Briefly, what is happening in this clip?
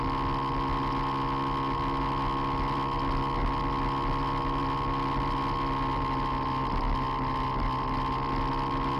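Peugeot Jetforce Compressor scooter's supercharged engine running at steady high revs under way, a loud steady drone.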